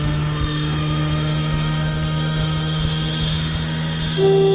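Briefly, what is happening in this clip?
Kayak thruster motor running at a steady speed, a constant hum with a whine above it, over a steady hiss of water and wind.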